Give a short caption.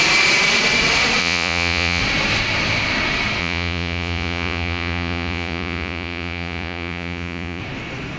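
Boeing E-3 Sentry AWACS's four turbofan engines in a flypast: a jet rumble with a high whine that swells as it approaches.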